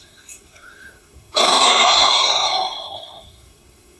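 A woman's single long sigh, a breathy exhale that starts suddenly about one and a half seconds in and fades out over nearly two seconds.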